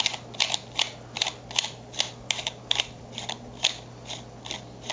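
Metal lightsaber pommel being unscrewed from the hilt by hand: threads scraping metal on metal in short, even strokes, about two to three a second.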